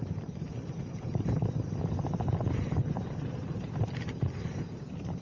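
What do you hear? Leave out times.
Specialized Turbo Levo e-mountain bike rolling fast down a dirt trail.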